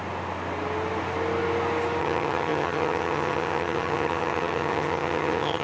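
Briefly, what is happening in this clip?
C57 180 steam locomotive moving slowly tender-first at close range.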